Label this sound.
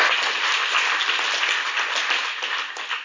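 applause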